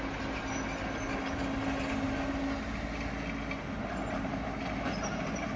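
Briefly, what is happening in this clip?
Dump truck's diesel engine running steadily as its bed is raised and the load of dirt and rock slides off.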